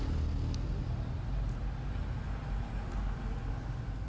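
Steady low rumble of passing road traffic, with a couple of faint clicks.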